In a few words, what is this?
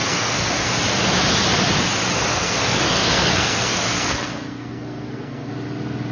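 pressure washer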